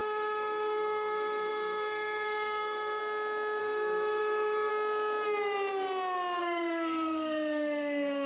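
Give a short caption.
Fire brigade alarm siren sounding the call-out: its tone falls away.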